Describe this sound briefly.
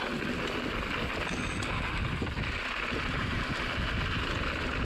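Mountain bike rolling down a dry, gravelly dirt trail: tyres crunching over the loose surface with wind rushing over the microphone, growing steadily louder as the bike picks up speed.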